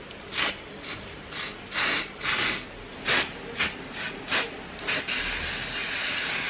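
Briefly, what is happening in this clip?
Aerosol spray-paint can spraying in a series of short hissing bursts.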